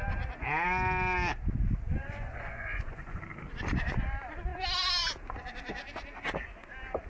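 Sheep and goats bleating: a long wavering bleat about half a second in and a higher, shorter one about four and a half seconds in, with a few brief calls between. Scattered light clicks and knocks sound alongside.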